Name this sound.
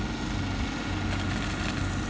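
tractor engine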